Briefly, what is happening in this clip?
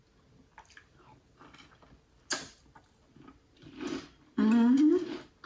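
Close-up chewing of crunchy sweetened corn cereal in milk.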